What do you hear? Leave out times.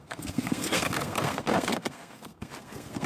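Cardboard shipping box being torn open by hand, with repeated ripping, scraping and rustling of cardboard as the inner carton is pulled out.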